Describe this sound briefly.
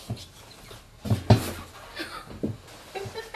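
A person falling off a chair.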